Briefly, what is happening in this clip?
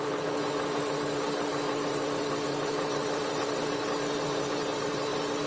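Milling machine spindle turning a 5 mm drill bit at about 450 RPM, cutting into an air-cooled Volkswagen engine case half to deepen the main bearing dowel pin hole. It gives a steady machine hum with a constant low tone throughout.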